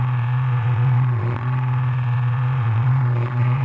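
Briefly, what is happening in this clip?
The Piper PA-31-350 Navajo Chieftain's twin piston engines and propellers run in a steady, loud drone heard inside the cockpit, with a strong low hum. The sound is coarse and buzzy from vibration in the camera mount.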